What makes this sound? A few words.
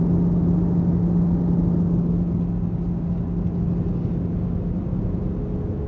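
jet airliner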